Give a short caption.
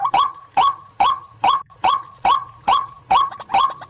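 White-breasted waterhen calling.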